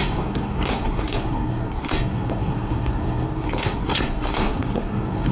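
Rubik's cube being turned with the feet: irregular sharp plastic clicks as the layers are twisted, about eight of them with pauses in between, over a faint steady tone.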